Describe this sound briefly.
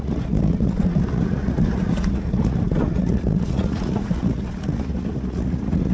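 Wind buffeting the camera microphone over the rumble of a fat-tire electric mountain bike riding a dirt trail, with frequent small rattles and knocks from the bike over the bumps.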